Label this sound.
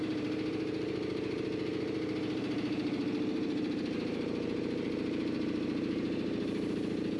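spray gun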